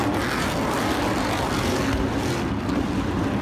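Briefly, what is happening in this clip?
Stadium Super Truck engines racing on a dirt track. The engines run loud and continuously, their pitch rising and falling as the drivers rev up and lift off.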